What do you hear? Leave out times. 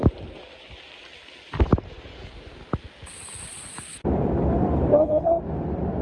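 Running and splashing water of water-park slides and fountains, a steady rush that changes abruptly at several cuts, with voices and short shouts in the background.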